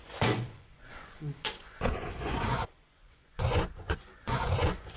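A courier mailer being rustled and torn open by hand: a series of short crinkling, ripping and scraping sounds with brief pauses between them.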